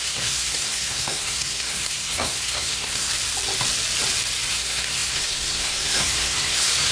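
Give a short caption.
Fried cauliflower florets and chopped onions sizzling with a steady hiss in a hot wok, stirred with a spatula that scrapes and taps against the pan now and then.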